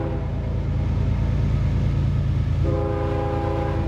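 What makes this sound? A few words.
train horn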